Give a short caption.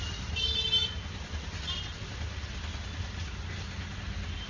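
Road traffic: a steady low engine and road rumble, with vehicle horns tooting briefly several times.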